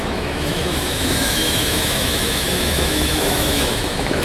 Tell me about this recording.
Building work on the corner of Queen Anne's Gate and Dartmouth Street, London. Sounds from the building site with passing pedestrians. Zoom H2n